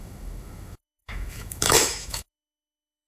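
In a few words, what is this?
slime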